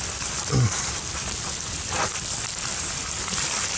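Rustling of a puffy jacket and sleeping bag as a person shifts about while lying down, with a short low murmur about a second in and a louder rustle near the end.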